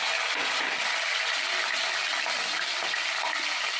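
Chopped green chillies sizzling in hot oil in a kadai, a steady hiss with scattered small crackles, easing a little toward the end.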